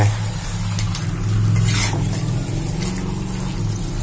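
Chicken and potato pieces frying in masala in a kadai, being stirred: a faint sizzle and light scrapes over a steady low hum.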